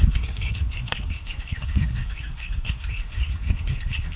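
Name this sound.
oystercatcher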